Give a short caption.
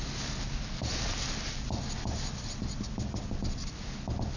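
Dry-erase marker writing and drawing on a whiteboard: many faint taps.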